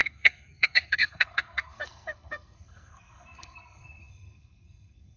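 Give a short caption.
Turkey calling from a hunter's call: a few spaced single clucks.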